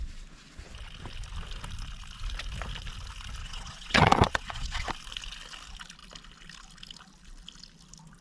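Spring water trickling steadily from a small spout as a plastic water bottle is held under it to fill. There is a brief, louder rush of noise about halfway through.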